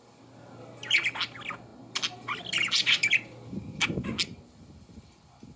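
Pet budgies (budgerigars) chirping and chattering in short quick bursts, with the busiest chatter about a second in and again around three seconds. A brief low rustle comes about four seconds in.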